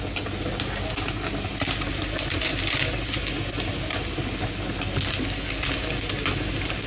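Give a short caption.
Sliced mushrooms dropped by hand into a hot frying pan of browned chicken pieces, with scattered light taps and crackles of frying.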